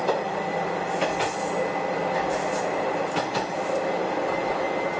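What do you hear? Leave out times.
SKR500-series diesel railcar under way, heard from inside the car.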